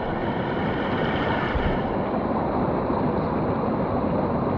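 Steady wind rush on the microphone over a motorcycle engine running at an even pace while riding, from a Benelli TRK 502X parallel-twin.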